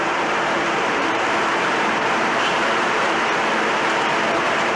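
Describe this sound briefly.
Steady, loud noise hiss with a constant low hum underneath, and indistinct voices in the background.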